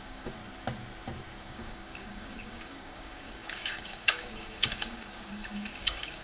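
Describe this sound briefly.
Scattered, irregular sharp clicks and ticks over a steady low hum.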